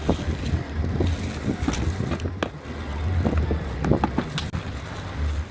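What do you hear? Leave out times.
Wind buffeting the microphone as an uneven low rumble, with scattered light clicks and knocks.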